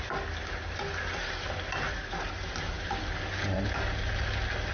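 Prawns frying in a pan with a faint sizzle while a spatula stirs them, giving a few sharp scrapes and taps against the pan.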